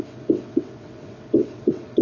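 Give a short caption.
Pen tapping and knocking on the surface of an interactive whiteboard while writing.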